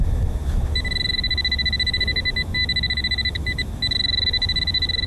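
Nokta AccuPoint pinpointer sounding a high, fast-pulsing beep as it is pushed through a dug soil plug: the signal that it is right on a metal target. The beep starts about a second in and breaks off briefly twice, with soft soil and glove handling noise at the start.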